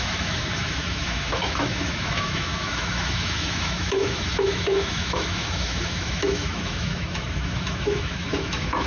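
Sliced bitter gourd (ampalaya) sizzling steadily in a frying pan while a spatula stirs it, with sharp irregular knocks and scrapes of the spatula against the pan, the loudest near the end.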